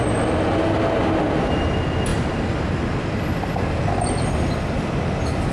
Field recording from the 6th floor garden of a financial district building.